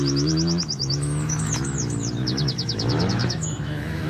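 A songbird singing: two fast runs of quickly repeated notes with slurred whistles between them. Underneath, a steady engine drone from a vehicle, its pitch rising and falling a little.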